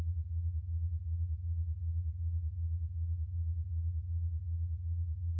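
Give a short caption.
Tape echo self-oscillating with its feedback turned up: a loud, low, steady drone that throbs rapidly and evenly as the repeats pile up.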